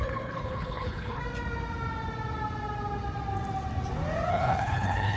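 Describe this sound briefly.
Fire engine siren wailing: one long falling tone that drops slowly.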